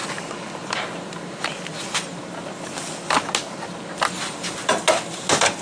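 Scattered light clicks and clinks of a torque wrench and its fittings being handled, about a dozen, coming closer together in the second half.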